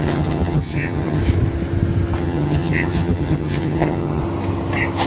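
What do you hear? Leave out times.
Scattered knocks, bumps and rustling as a limp person is slid and pushed across a car's back seat, over a steady low hum.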